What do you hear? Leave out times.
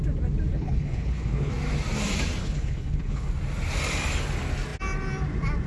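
Steady low rumble of a car driving along a paved road, heard from inside the cabin, with voices talking over it on and off.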